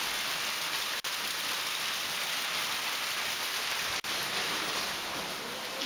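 Hailstorm: heavy rain and hail falling in a steady, even hiss, with three very brief dropouts in the sound.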